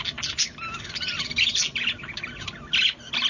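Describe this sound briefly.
A flock of budgerigars chattering: a dense, unbroken stream of rapid chirps, warbles and sharp clicking squawks.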